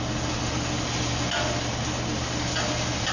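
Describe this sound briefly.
Bacon sizzling on a flat-top griddle, with a handful of sharp clicks of metal tongs tapping the cooking surface, about five over the stretch.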